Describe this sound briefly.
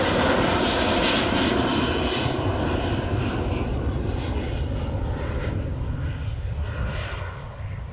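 Jet airliner taking off at full thrust.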